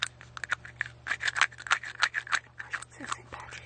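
A hollow green plastic two-piece egg handled close to the microphone. Its halves are pressed and snapped together, making a quick run of sharp plastic clicks and taps.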